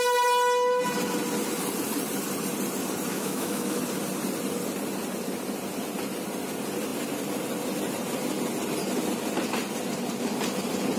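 A Class M7 diesel-electric locomotive sounds one horn blast of about a second, a single steady note, just after the start. Passenger carriages then roll steadily past, with wheel clicks over the rail joints near the end.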